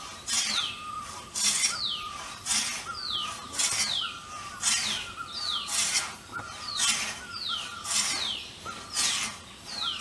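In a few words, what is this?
hand saw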